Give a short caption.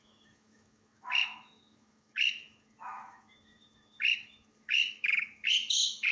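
Asian pied starling (jalak suren) singing loudly.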